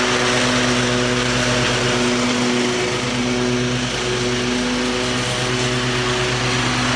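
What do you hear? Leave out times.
Toro zero-turn riding mower engine running.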